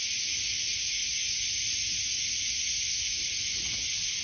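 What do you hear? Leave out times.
Dense cicada chorus: a steady, high, loud hiss.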